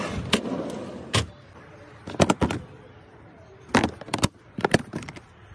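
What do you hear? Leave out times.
Metal slide-out drawer in a pickup truck's bed rolling on its rails.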